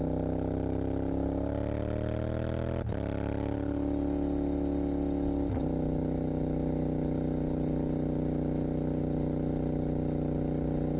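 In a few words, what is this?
motorcycle exhaust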